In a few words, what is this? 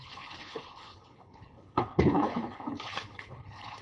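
poured water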